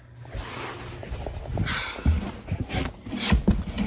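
Cardboard box being handled: rubbing and scraping of cardboard, then a run of light knocks and taps in the last second or so.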